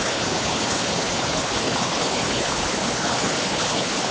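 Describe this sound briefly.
Small mountain stream rushing steadily as it cascades over a rock slab.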